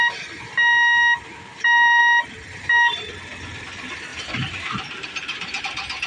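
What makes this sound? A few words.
crossing buzzer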